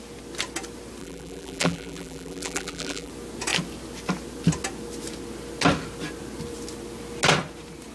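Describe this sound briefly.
Food being handled on a hard surface.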